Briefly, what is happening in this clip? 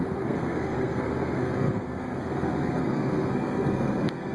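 Wind blowing across a phone's microphone as a steady, rumbling rush.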